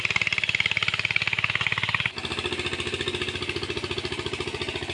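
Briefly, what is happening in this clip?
Walk-behind power tiller's single-cylinder diesel engine running steadily, working a flooded paddy field.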